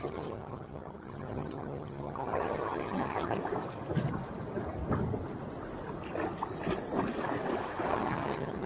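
Small waves washing and lapping over shallow rocks at the water's edge, swelling louder about two and a half seconds in and again near the end.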